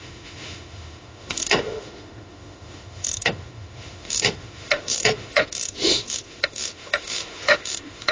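Ratchet wrench with a socket extension clicking as it loosens a spark plug on a 1992 Dodge Ram B250 van engine. Sharp, irregular clicks: one at first, then coming in quick runs through the second half.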